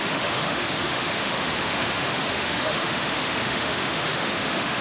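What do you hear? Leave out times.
River white water pouring over a low weir and churning through the rapids below: a loud, steady rushing roar of water.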